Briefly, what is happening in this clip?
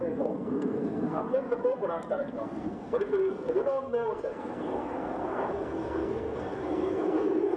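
F-16 Fighting Falcon's afterburning turbofan engine: loud, continuous jet noise from the fighter in flight overhead.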